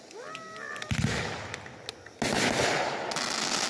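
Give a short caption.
A multi-shot consumer firework fires from the ground.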